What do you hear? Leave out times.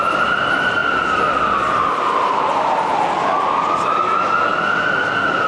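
Emergency vehicle siren wailing, its pitch slowly rising and falling in two long sweeps, over a steady background of crowd noise.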